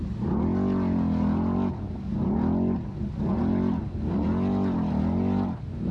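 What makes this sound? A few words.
ATV engine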